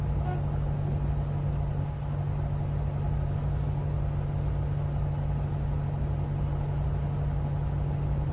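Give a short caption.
Tugboat's diesel engines running steadily while towing a coal barge: a constant low drone with a pulsing throb beneath it.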